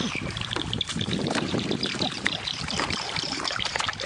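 Repeated splashing and sloshing in shallow, weedy water as hands thrash and grab for a fish.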